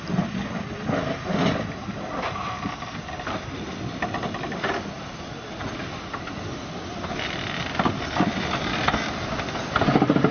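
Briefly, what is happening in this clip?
Narrow-gauge steam locomotive No. 762 Lyn, a replica of the Lynton & Barnstaple's Baldwin 2-4-2 tank engine, hissing steam and working as it passes close by and pulls away.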